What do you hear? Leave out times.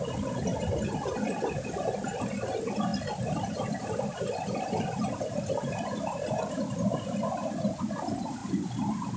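River water rushing and splashing down a small rocky cascade between boulders, a steady churning rush.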